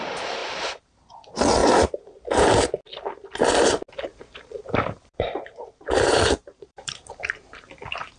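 A person slurping chewy jjolmyeon noodles out of spicy soup in four loud, short pulls. Each pull is a sharp, hissing suck. Smaller wet chewing clicks follow near the end.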